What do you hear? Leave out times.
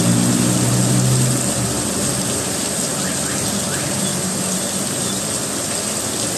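Heavy rain pouring steadily, heard from inside a parked car, with motorbikes and cars passing through standing water on the street.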